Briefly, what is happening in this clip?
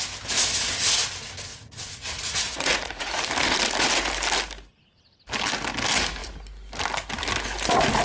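Aluminium foil crinkling and crackling as hands spread and press a large sheet of it, in irregular bouts with short pauses.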